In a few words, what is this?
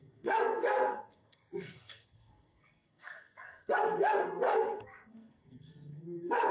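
dog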